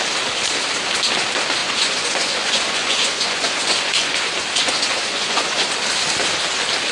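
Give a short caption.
Steady rain falling: an even hiss with many sharp, irregular ticks of individual drops landing close by.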